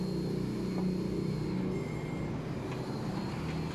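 Cordless power tool running on a bolt with a steady, pitched hum, a little louder for the first couple of seconds.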